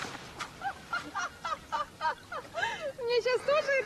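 Birds calling: many short, pitched calls in quick succession, the later ones lower and a little longer.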